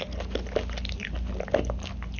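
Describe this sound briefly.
Close-miked chewing of bubble tea tapioca pearls: wet, squishy mouth sounds with many short irregular sticky clicks.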